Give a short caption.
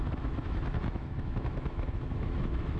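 Bass boat's outboard motor running.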